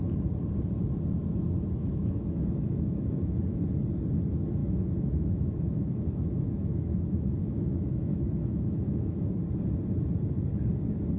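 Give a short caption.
Jet airliner cabin noise from a window seat during the climb after takeoff: a loud, steady rumble of the engines and rushing air.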